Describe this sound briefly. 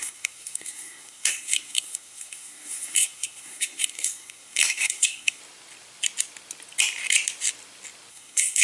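Small metal tool working at a padlock, prying at the clip that holds the lock's core in: irregular sharp metallic clicks and scrapes, some in quick clusters.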